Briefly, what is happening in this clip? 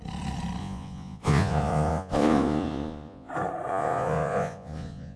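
A large animal roaring, a string of rough, loud roars one after another with short breaks between them.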